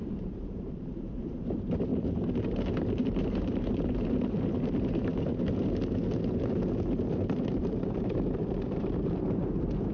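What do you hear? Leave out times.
Tunnel car wash heard from inside the car: cloth washers scrubbing over the windshield and water spraying on the glass, loud and steady.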